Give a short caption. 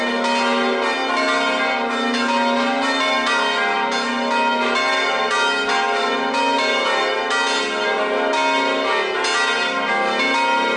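Festive peal (distesa) of the five largest bronze bells of a nine-bell De Poli peal in F, swung by electric motors in the Italian full-swing (a slancio) style. The strokes overlap continuously.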